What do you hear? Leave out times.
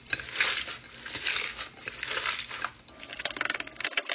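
Hands kneading and squeezing slime, with dense crackling and popping.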